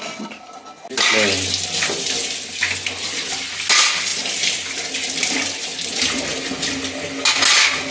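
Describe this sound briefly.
A hand rubbing a clean, degreased stainless steel tumbler, giving a faint squeak, the squeak of soap-free steel.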